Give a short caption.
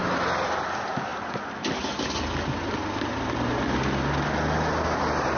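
Road traffic: cars passing one after another, their tyre and engine noise swelling and fading, over a low steady hum, with a few light clicks.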